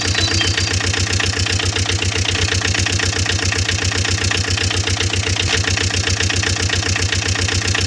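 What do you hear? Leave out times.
Small vehicle engine running at a steady idle, a rapid even chugging. The engine drops in level and shifts at a few points.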